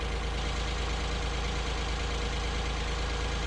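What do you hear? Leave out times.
Ford 4600 tractor engine running steadily at idle just after being started, on a test run after a clutch replacement.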